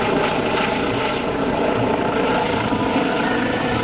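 Eurocopter EC135 air ambulance helicopter flying close overhead: a loud, steady run of rotor and turbine noise with a held hum of several tones.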